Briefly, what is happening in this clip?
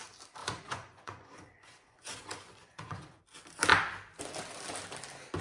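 Scissors snipping open the plastic instruction-book bag from a LEGO set, the plastic crinkling and rustling as it is handled.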